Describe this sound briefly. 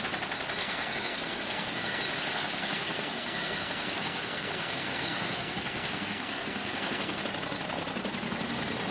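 Boeing CH-47 Chinook tandem-rotor helicopter lifting off and flying low: a loud, steady fast rotor beat under the high whine of its twin turboshaft engines.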